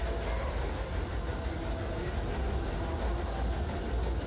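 Disneyland Railroad train, the Excursion 3 passenger car behind the steam locomotive Ernest S. Marsh #4, running steadily along the track: an even rumble of wheels and car heard from on board.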